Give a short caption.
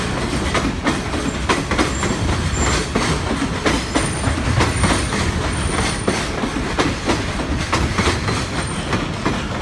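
JR Freight Koki container flat wagons rolling past, steel wheels clattering continuously over rail joints and points with a low rumble, and short faint wheel squeals now and then.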